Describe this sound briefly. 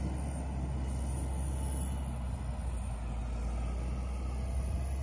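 John Deere 770G motor grader's diesel engine running as it plows snow, with a broad scraping rush from the blade pushing snow along the road.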